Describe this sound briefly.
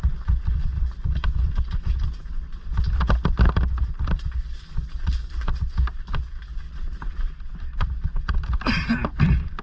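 Rumble of wind and riding buffeting the helmet microphone, with the rattle and knocks of a Bafang mid-drive Orange Gyro electric mountain bike riding over a loose-stone track.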